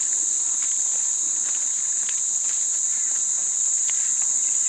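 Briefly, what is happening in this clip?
A steady, high-pitched insect chorus, with the faint clip-clop of draught horses' hooves as they pull a forecart along the road.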